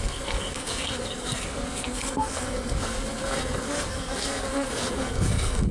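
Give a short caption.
Honeybees swarming around the hive, a steady, slightly wavering buzz. A few sharp knocks come from bricks and wood being handled.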